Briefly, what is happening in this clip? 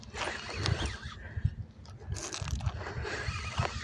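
Irregular crunching and rustling close to the microphone, from an angler's footsteps on loose gravel and his clothing brushing the camera while he plays a fish on a spinning rod.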